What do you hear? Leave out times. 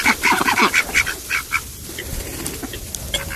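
Domestic waterfowl calling.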